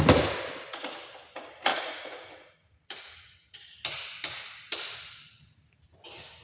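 Wall light switches clicked one after another, about eight sharp clicks, each trailing a short echo off the bare walls of an empty room. The first, about half a second in, is the loudest and carries a dull thud.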